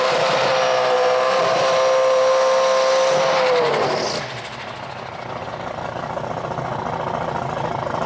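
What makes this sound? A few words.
race car engine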